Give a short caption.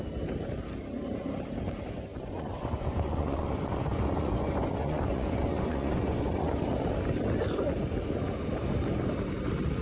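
Honda 520 four-wheeler's single-cylinder engine running as the ATV is ridden.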